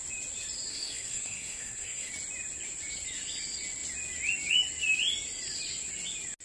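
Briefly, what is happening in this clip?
Riverside rainforest ambience.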